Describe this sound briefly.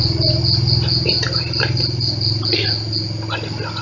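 Night insects chirping in a steady, rapid high-pitched pulse, over a constant low hum.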